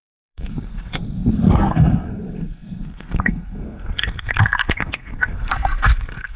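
Underwater sound from a diver's camera: water swirling and bubbling against the housing, with scattered sharp clicks and knocks. It starts about half a second in, after silence.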